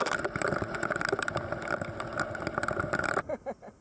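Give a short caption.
Heavy storm rain and wind, a dense hiss with many raindrops striking close to the microphone.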